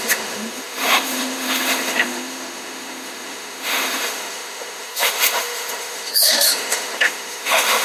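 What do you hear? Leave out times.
Torch-soldering a brass band onto a spun brass lamp top: a faint steady hum under about a dozen short, irregular scrapes and taps of metal as the work is handled.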